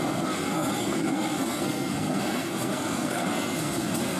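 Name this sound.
motorcycle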